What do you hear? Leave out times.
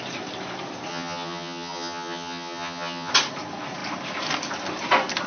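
Steady rushing background noise, with light clicks and taps of tongs and a spatula against a metal baking tray.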